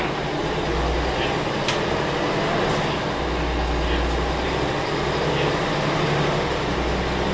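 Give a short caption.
Mercedes-Benz OM 407 h naturally aspirated 11.4-litre inline-six diesel, rear-mounted in an O405 bus, heard from inside the cabin near the rear as the bus drives, with a low rumble throughout.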